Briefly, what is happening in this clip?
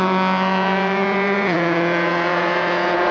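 Dallara F305 Formula 3 single-seater racing uphill at full throttle.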